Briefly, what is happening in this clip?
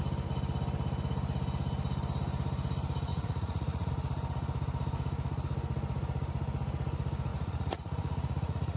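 Small gasoline engine of a Woodland Mills HM126 portable bandsaw mill running steadily.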